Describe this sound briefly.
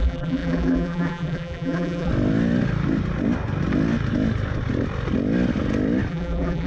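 Dirt bike engine revving in repeated short bursts as the throttle is opened and closed while riding.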